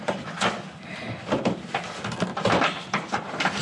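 Irregular clicks, taps and rustling of a cable being worked by hand through an opening in a pickup's tailgate while wiring a tailgate lock.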